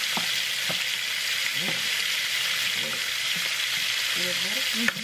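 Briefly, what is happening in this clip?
Chicken thighs frying in a pan with a steady sizzle, while a spoon stirs and mashes potatoes in a pot, giving a few soft knocks.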